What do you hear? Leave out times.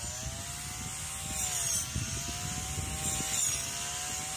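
Brush cutter engine running at cutting speed.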